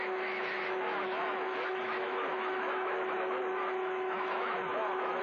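CB radio receiver on channel 28 (27.285 MHz) picking up skip: a steady hiss of static with a steady whistle held through it, the heterodyne of an unmodulated carrier, and faint jumbled voices under the noise.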